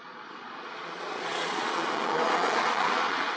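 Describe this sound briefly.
A road vehicle passing by.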